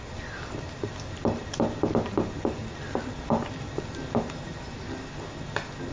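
Silicone spatula stirring a creamy crab-stick and mayonnaise mixture in a bowl: soft wet squishing with irregular sharp clicks and taps as the spatula works the mixture against the bowl. The taps come thick and fast for a couple of seconds, then thin out.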